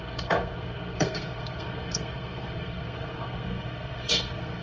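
Three faint, sharp clicks of a fork against a plate while eating, over a low steady room hum.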